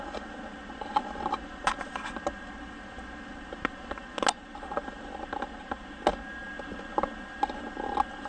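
Camcorder handling noise: scattered small clicks and knocks, with a few short faint whirs as the camera zooms in. Two sharper clicks stand out, about halfway through and about two-thirds of the way through.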